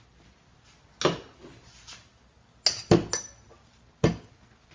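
Metal hand tools and fittings clinking as they are handled and set down on a workbench: one sharp clink about a second in, a quick run of three near the middle, and another about a second later.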